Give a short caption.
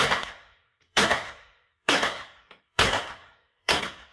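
Semi-automatic 9mm AR-15-style carbines firing single shots, each with a short echo in a covered shooting range.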